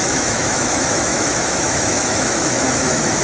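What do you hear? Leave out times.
Waterfall's steady rush of falling water, an even hiss with no changes.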